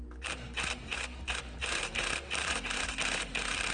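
Ryobi 18V cordless impact wrench hammering on an H8 Allen socket at a rear CV-shaft bolt: a few short bursts, then a longer run of hammering from about halfway through. The bolt does not break loose, because the wrench is set to forward and is driving it the tightening way.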